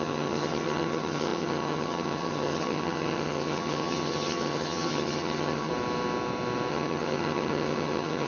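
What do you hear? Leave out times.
Wire-feed (MIG) welding arc on a steel plate, a steady buzzing hum that holds at an even level throughout.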